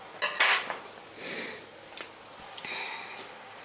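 Hands handling a plant cutting and scissors over a plastic tub of potting soil: one sharp click about half a second in, then faint brief rustling twice.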